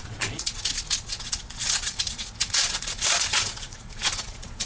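Foil wrapper of a Panini basketball card pack being torn open and crinkled by hand: a run of irregular crackling rips, loudest twice around the three-second mark.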